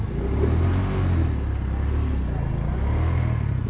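Small motorcycle engine running steadily at low road speed, heard from on board the moving bike, with road and wind noise.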